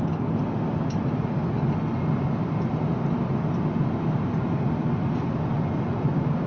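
Airliner cabin noise: the steady, deep rushing drone of engines and airflow heard from inside the cabin in flight, with a few faint ticks.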